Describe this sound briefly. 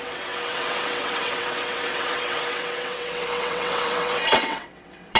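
Horizontal metal-cutting bandsaw running steadily as it cuts through bent steel tube.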